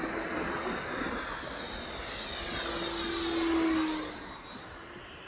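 Dynam Meteor V3's 12-blade 70 mm electric ducted fan whining at speed on a close pass. It builds to its loudest about three and a half seconds in, then drops in pitch and fades as the jet goes by.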